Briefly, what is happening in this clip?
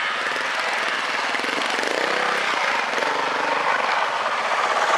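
Trials motorcycle engine running with quick, rapid firing pulses, its revs rising and falling as the throttle is worked.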